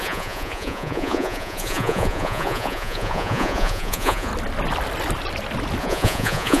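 Kayak paddle strokes splashing and dripping in river water from an inflatable Gumotex Seawave kayak, with irregular small splashes and trickling throughout.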